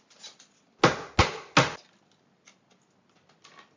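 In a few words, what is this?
bar clamps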